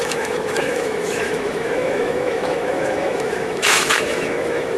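Photographs and paper being handled, with two short rustles close together about four seconds in, over a steady, slightly wavering hum.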